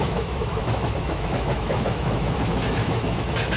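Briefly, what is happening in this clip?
A train running along the track: a steady, heavy rumble with occasional sharp clicks of the wheels on the rails.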